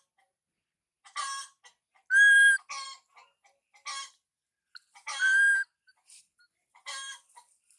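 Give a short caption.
Baby macaque crying.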